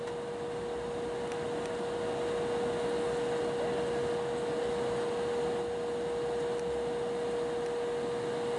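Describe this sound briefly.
Cabin noise of an Embraer E-175 taxiing, with its General Electric CF34 turbofans at low power.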